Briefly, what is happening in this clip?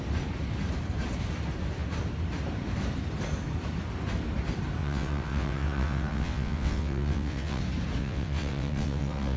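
A RORO freight train of loaded lorries on low flat wagons running steadily past, its wagon wheels clicking over the rail joints.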